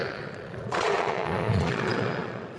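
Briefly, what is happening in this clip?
Squash rally.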